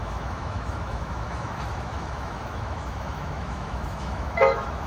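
An approaching train sounds one short horn toot about three-quarters of the way through, over a steady low rumble.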